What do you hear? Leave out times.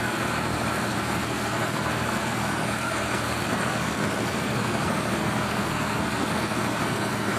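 Ford 3600 tractor's three-cylinder engine running steadily at full road speed, heard from the driver's seat as a constant hum over a steady hiss.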